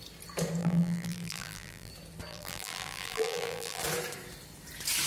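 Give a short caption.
Water gushing and splashing in several bursts.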